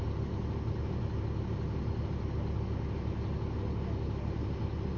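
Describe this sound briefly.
Caterpillar C13 ACERT diesel engine of a NABI 40-foot transit bus running steadily at an even, unchanging pitch, heard from the rear seats inside the bus.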